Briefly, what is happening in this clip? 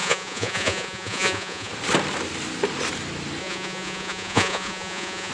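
Cardboard toy box being handled and opened: irregular knocks, taps and scrapes of the flaps and cardboard insert sliding out.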